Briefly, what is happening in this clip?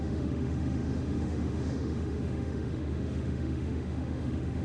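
Diesel locomotives led by a GE ES44AC working a loaded coal train up a grade: a steady deep engine drone with the rumble of loaded coal hoppers rolling past.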